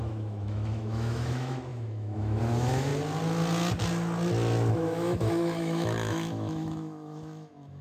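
Car engine revving hard under load, its pitch rising and falling. It is loudest in the middle and drops back about seven and a half seconds in.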